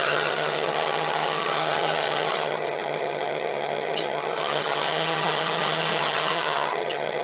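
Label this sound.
electric motor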